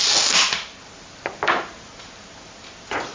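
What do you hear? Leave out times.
Makeup being handled: an eyeshadow palette and brush rubbing, scraping and knocking in short irregular bursts.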